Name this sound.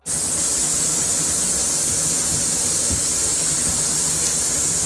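bathtub faucet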